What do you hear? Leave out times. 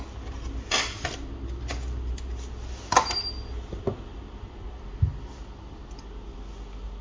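Small clicks and taps of hand tools on a smartphone's parts as it is taken apart, scattered and irregular, over a low steady hum.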